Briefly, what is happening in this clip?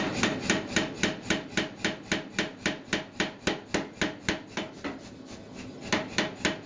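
Say-Mak SPH 60 self-contained air power hammer, 60 kg, striking a glowing billet of S7 tool steel in fast, even blows.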